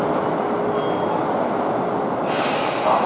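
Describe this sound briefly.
Tokyo Metro 03 series 5-door chopper-controlled train running toward the listener with a steady rumble.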